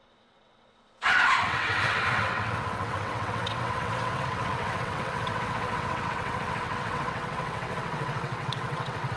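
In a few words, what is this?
motorcycle engine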